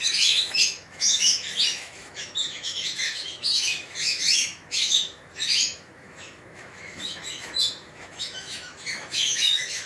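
A cloth rag rubbing back and forth over a painted wooden board, a long run of short scratchy swishes, one or two a second, easing off for a moment midway. The rag is wiping off a Vaseline resist so the paint comes away in patches for a distressed finish.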